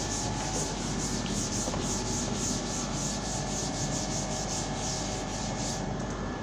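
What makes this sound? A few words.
board eraser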